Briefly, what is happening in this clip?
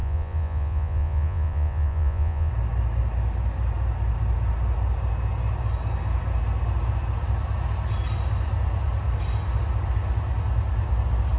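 Two GE ET44AC diesel locomotives leading a freight train, their engines a deep rumble that grows louder as they approach, with the cars rolling behind.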